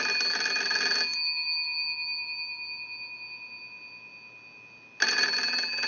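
The twin bell gongs of an antique American Electric wooden wall crank telephone, rung by a ring cycle sent from a line analyzer as for an incoming call. The bells ring rapidly for about two seconds, then ring out and fade, and ringing starts again about five seconds in.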